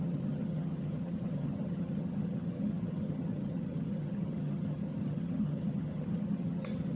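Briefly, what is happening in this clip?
Steady low drone of a ship's machinery and ventilation, unchanging, with a few faint clicks now and then.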